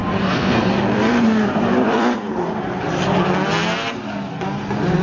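Drift cars sliding sideways in tandem, their engines revving up and down in pitch as the throttle is worked, with tyres skidding and squealing on the asphalt.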